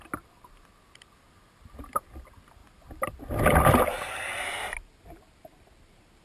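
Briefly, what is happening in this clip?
Scuba diver's exhaled breath bubbling out of the regulator, heard underwater.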